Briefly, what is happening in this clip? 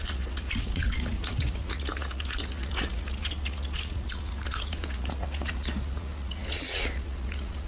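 Close-miked chewing and wet mouth clicks of someone eating creamy shrimp gratin with stretchy mozzarella.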